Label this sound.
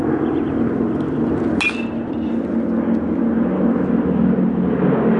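baseball bat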